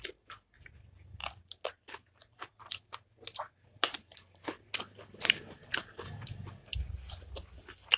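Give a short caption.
Close-miked eating: crunchy bites and chewing with many irregular sharp mouth clicks, as rice and curry are eaten by hand along with a raw spring onion.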